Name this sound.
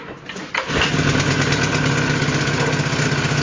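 outboard motor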